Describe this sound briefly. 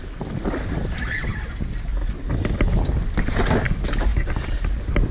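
Wind buffeting the microphone over the low rumble of a boat on open sea, with scattered small clicks and knocks from the rod and reel during a fight with a heavy fish.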